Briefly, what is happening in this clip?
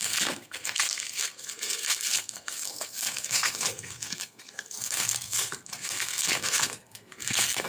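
Plastic bubble wrap crinkling and crackling as hands pull it open and peel away the sticky tape holding it shut. It comes in irregular bursts with a few short pauses.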